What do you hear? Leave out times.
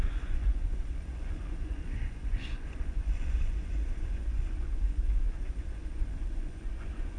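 Wind rumbling over the microphone of a camera carried by a skier moving downhill, with the hiss of skis sliding on packed, groomed snow.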